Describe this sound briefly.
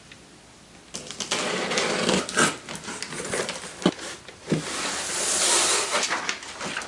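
A large cardboard shipping box being opened by hand: packing tape pulled along the seam, flaps folded back, with scraping, knocks and rustling of cardboard and plastic air-pillow packing.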